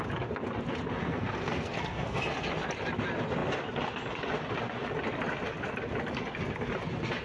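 Car driving across a wooden-planked steel truss bridge, heard from inside the car: the engine runs steadily while the tyres rumble and clatter over the deck boards.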